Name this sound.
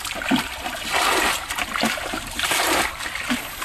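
water splash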